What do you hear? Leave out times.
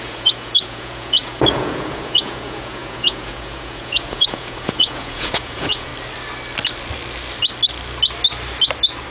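A chicken chick a few weeks old peeping over and over.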